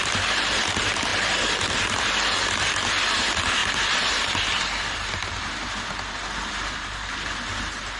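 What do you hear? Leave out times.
HO scale model trains rolling on viaduct track: a steady clattering hiss of small wheels with fine clicking as a long rake of Koki 104 container wagons passes.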